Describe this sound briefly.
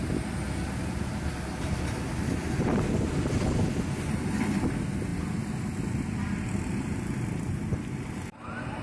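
Heavy diesel trucks and motorbikes running past on a bend.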